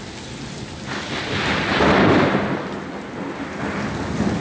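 Steady heavy rain with a clap of thunder that swells about a second in, is loudest just after two seconds, then rumbles away.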